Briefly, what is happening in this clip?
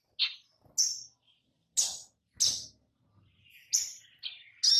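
Caged male olive-backed sunbird singing: sharp, high-pitched chirps and twittering phrases broken by pauses.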